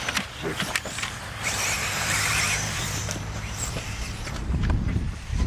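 Electric 1/10-scale RC off-road cars running on a dirt track. There are scattered sharp clicks and ticks, and a high motor whine with tyre hiss as a car passes about two seconds in. A low rumble comes near the end.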